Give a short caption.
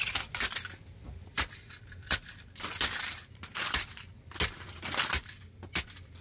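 Heeled sandals stepping down on a model Shell tanker truck's broken plastic and metal parts on concrete.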